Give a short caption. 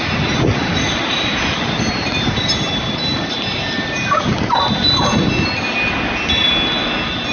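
Porch wind chimes ringing on and on, a jumble of high, overlapping tones, as gusty wind comes and goes. Several louder rushes of wind swell and fade.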